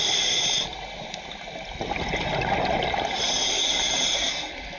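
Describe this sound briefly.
A diver breathing underwater through a scuba regulator: a short hissing inhalation through the demand valve.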